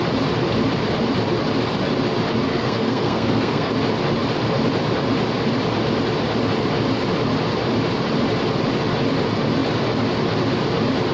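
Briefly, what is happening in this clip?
Heidelberg single-colour offset printing press running steadily, its rollers, cylinders and sheet feed making a loud, even, fast mechanical clatter.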